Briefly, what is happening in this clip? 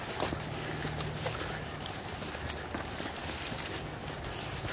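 Footsteps of a person walking briskly on a dirt hiking trail, a steady run of soft footfalls.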